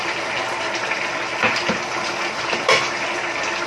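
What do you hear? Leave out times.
Pork adobo in its soy and vinegar sauce boiling steadily in a stainless steel skillet.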